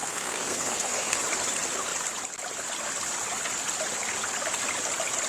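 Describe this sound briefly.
Steady rushing of flowing river water.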